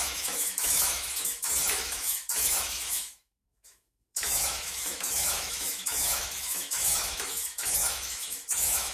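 Stihl BG 65 leaf blower's two-stroke engine running at speed with the fan blowing, the noise swelling and falling in a regular pulse about every three-quarters of a second. The sound cuts out for about a second near the middle, then comes back the same.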